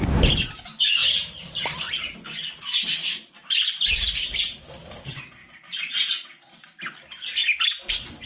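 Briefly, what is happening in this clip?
A flock of budgerigars chattering and squawking in bursts of scratchy calls, with a few dull thumps among them.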